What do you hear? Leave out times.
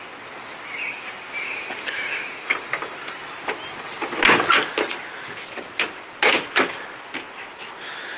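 Metal latch and handle of a truck cap's side access door clicking and clunking as the door is worked open.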